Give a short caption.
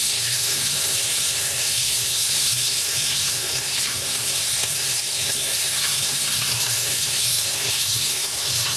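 Steady hiss from the firebox of a Crown Metal Products 4-4-0 steam locomotive being fired, with a few short metallic clinks from the fire rake.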